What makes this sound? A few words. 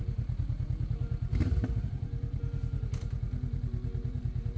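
motorcycle engine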